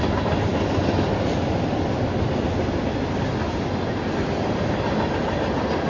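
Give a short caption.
Freight train passing.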